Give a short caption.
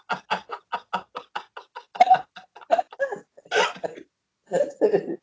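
Two men laughing heartily.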